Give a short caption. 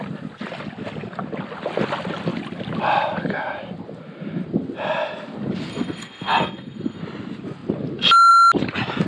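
Wind buffeting the microphone and water lapping and sloshing along a kayak's hull as it moves through shallow water, in uneven surges.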